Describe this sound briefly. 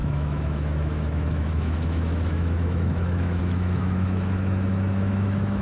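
A car's engine and road noise heard from inside the moving car.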